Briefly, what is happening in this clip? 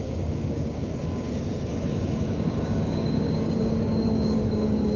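DR class 132 'Ludmilla' diesel locomotive passing close under power, its diesel engine running with a low rumble and a steady high whine.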